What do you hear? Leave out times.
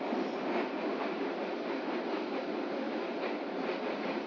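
Passenger train running at speed, heard from inside the coach.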